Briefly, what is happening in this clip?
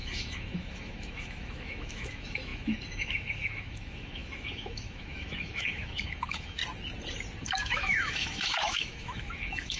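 Stream water splashing and dripping as a hand net is lifted and moved through it: scattered short splashes.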